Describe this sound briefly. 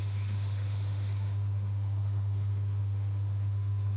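Steady low hum throughout.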